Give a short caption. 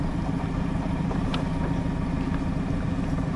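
Small boat's motor running steadily at low speed, a constant low hum as the boat creeps along the shoreline.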